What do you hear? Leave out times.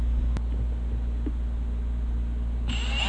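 Light clicks and taps of banana jacks being pushed and fitted into a plastic ammo-box lid by hand, over a steady low hum.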